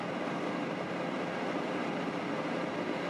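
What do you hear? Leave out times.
Steady cabin noise inside a Boeing 737-800 on its approach to landing: the even rush of engine and airflow noise, with a low hum that fades in and out several times.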